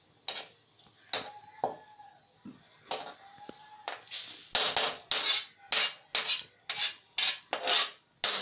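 Steel ladle scraping and knocking against a steel kadhai while roasted grated coconut is emptied into a steel bowl. A few scattered clinks, one left ringing, then a quick run of loud scrapes and knocks, about three a second, that stops shortly before the end.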